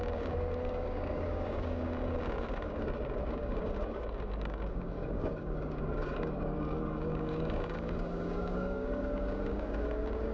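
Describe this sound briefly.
Nissan Skyline R31 race car's engine heard from inside the cabin at full racing pace, loud and continuous, its pitch repeatedly climbing and dropping back at gear changes.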